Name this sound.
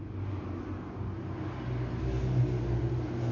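motor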